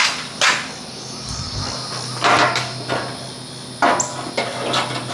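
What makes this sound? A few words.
car fender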